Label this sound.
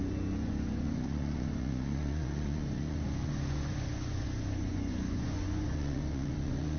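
ATV engine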